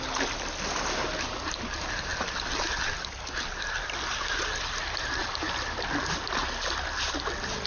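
Sea water sloshing and trickling against shoreline rocks, with a few small clicks mixed in.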